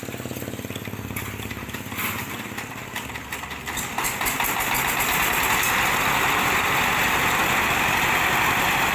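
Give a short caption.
Single-cylinder diesel engine of a mobile rice huller, just hand-crank started, idling.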